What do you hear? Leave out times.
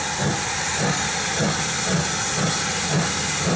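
GWR 5700 class pannier tank locomotive 4612.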